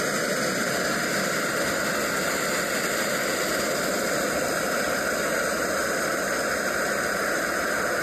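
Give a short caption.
Steady, even rush of ocean surf, with no separate wave crashes standing out.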